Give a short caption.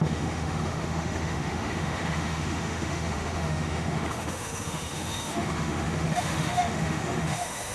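Homemade bandsaw mill running with a steady mechanical hum as a teak log is pushed along its table.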